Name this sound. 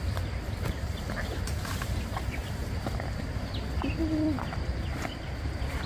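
birds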